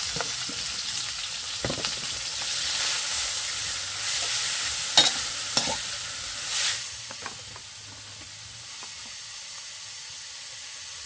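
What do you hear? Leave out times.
Food frying in a hot pan.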